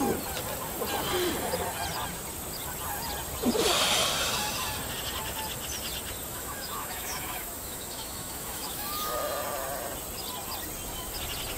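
Geese honking a few times, the loudest call about three and a half seconds in, with small birds chirping faintly throughout.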